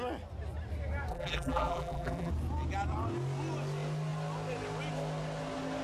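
Drag-racing car engine running nearby with a low rumble, settling into a steady held note about halfway through. Crowd voices talk over it in the first half.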